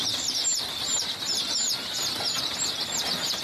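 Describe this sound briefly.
A large flock of young gamefowl chicks peeping without pause.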